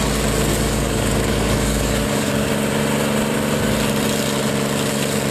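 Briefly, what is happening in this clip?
Red Roo SP7015 stump grinder's engine running steadily under load while its cutter wheel grinds a tree stump.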